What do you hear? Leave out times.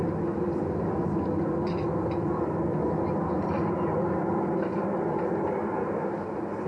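Steady jet engine noise from a formation of display jets trailing smoke as they climb overhead.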